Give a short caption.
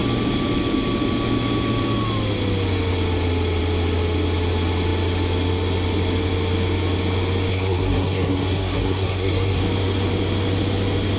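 Kingtech K45TP model turboprop and propeller running steadily in flight.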